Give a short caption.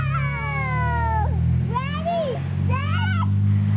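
Young children squealing in high voices.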